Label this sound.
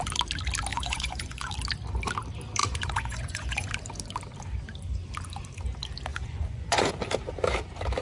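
toy handling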